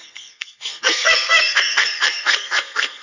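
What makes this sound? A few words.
baby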